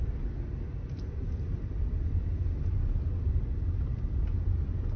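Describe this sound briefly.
Low, steady road rumble heard inside a car driving slowly over a dirt road, with a few faint clicks.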